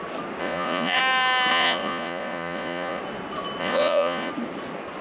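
Sheep bleating: one long, steady bleat about half a second in, then a shorter, wavering bleat around three and a half seconds in. Faint bell-like tinkles sound in between.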